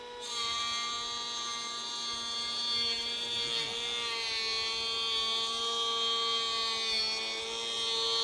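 Cordless 21V brushless electric hand planer running with a steady high whine; about half a second in, its blades bite into an oak board and it planes along it with a loud, continuous cutting noise. The cutting stops right at the end as the motor starts to wind down.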